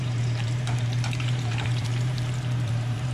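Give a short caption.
Panko-breaded shad fish balls deep-frying in hot oil, a steady sizzle with scattered small pops and crackles, over a steady low hum.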